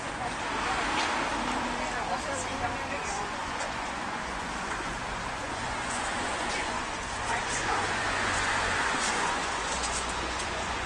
berlin wall of sound-checkpoint charlie. j.dickens 140909
Berlin, Germany